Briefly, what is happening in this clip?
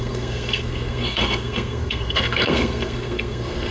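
Thermostat wires being pushed and bent flat by hand against a Honeywell heat pump thermostat's plastic base plate: scattered light clicks and taps of wire and plastic.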